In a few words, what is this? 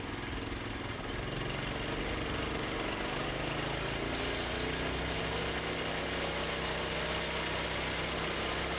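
motorcycle engine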